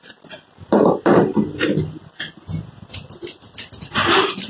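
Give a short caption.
Grooming scissors snipping the fur around a cocker spaniel's paw.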